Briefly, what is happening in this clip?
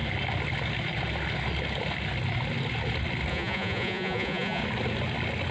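Steady sound of running water, a continuous trickling rush.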